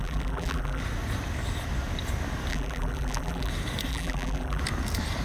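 Steady outdoor hiss with a low rumble, and a few faint clicks of a mantis shrimp being bitten and chewed.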